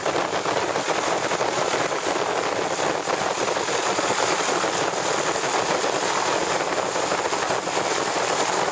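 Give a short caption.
Motorboat under way: a steady, even rush of engine and water noise.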